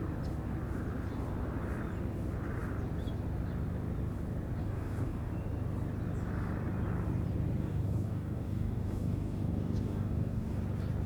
Alsace Corré, Réunion - 20140425 1126 1130 comparaison AS350B3 EC130 même trajectoire
Dans les montagnes de l'ÎLE DE LA RÉUNION, le tourisme par hélicoptère provoquant des nuisances sonores, une compagnie a fait des effort et utilise une "machine d'exception", "l'hélicoptère le plus silencieux du monde" dixit EC130B4 qui fait le même son que les EC130 au look un peu différent. Cette machine d'exception suivant justement un vieux bouzin du genre "Écureuil" des années 1990 vous pourrez apprécier ici l'incroyable réduction des nuisances sonores!!!
Sachez aussi que quand on mesure du son en dB, c'est bien souvent des dB(A), en réduisant de la mesure d'un facteur 40 (-16 dB le 100Hz) et d'un facteur 10.000 (-39dB) le 30Hz, vous comprendrez à quel point on est à coté de la plaque concernant une comparaison au sonomètre du bruit d'un hélicoptère, et d'autant plus que l'essentiel de la nuisance sont ces vibrations qui ébranlent tout!
La Réunion, France, 25 April 2014